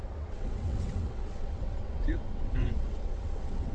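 Inside a Hyundai car's cabin: the engine running with the front defogger fan blowing, a steady low rumble under an even hiss.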